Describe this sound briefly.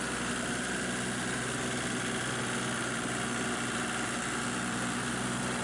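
Kubota compact tractor's diesel engine running steadily at an even speed while it pulls a rotary tiller through flooded paddy mud.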